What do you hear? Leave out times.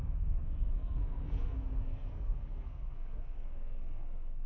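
Steady low rumble of a car's engine and its tyres on the road, heard inside the moving car's cabin.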